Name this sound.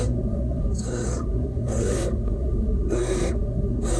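owl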